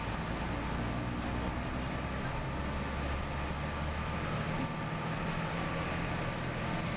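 Bus engine and road noise heard from inside the cab while driving: a steady low drone whose engine note shifts about halfway through.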